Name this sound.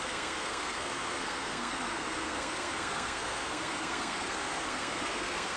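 noise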